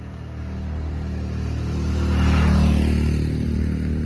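Motor vehicle engine running, growing steadily louder to a peak near three seconds with a hiss of noise at its loudest, then easing slightly.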